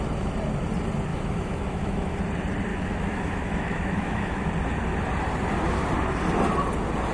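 Truck-mounted hydraulic loader crane's engine running steadily, a continuous low rumble, while the crane holds a suspended steel frame.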